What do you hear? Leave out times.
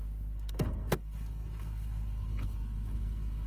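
Dodge Durango SRT 392's 6.4-litre HEMI V8 idling with a steady low hum.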